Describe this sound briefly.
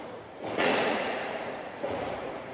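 A barefoot karateka performing a sai kata.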